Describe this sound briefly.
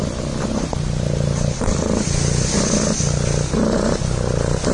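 Devon Rex kitten purring steadily while suckling on a blanket.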